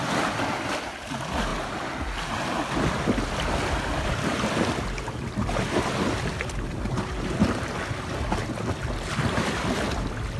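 Wind-driven lake waves lapping and splashing against the shoreline, swelling and easing every few seconds, with wind buffeting the microphone.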